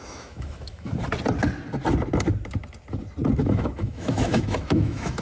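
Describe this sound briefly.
Plastic scuttle panel below the windscreen being handled and pressed into its channel and clips: an irregular run of knocks, clicks and scrapes of hard plastic trim.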